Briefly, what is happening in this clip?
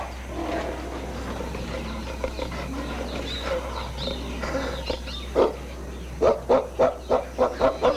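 Animals growling and snarling as they fight, mixed with men's shouts.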